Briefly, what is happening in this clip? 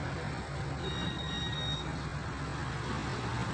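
Street traffic noise.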